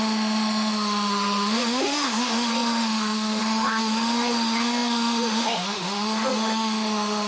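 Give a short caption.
Chainsaw running at full throttle in the back cut of a large tree trunk.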